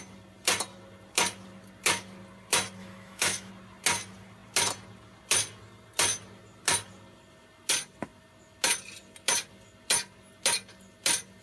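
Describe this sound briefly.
A 32-ounce hammer repeatedly striking the rusted-out muffler on a Kohler K341 engine to knock it off its exhaust pipe, metal on metal.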